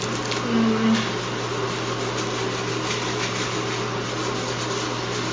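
Steady low hum in a small room, with faint soft rubbing of hands scrubbing shampoo into the hair at the roots.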